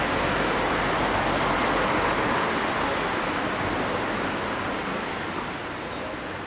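Caged goldfinch–canary mule giving a few short, sharp, very high-pitched chirps and a thin high held note, over a steady background hiss.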